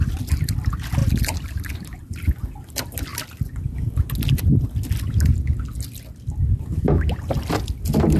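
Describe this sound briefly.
Small waves lapping and sloshing against the hull of a small outrigger boat.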